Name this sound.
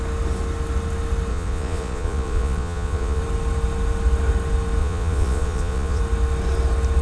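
background hum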